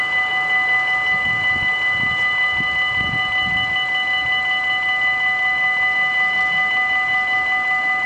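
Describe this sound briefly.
Level-crossing warning bells ringing as the barriers come down.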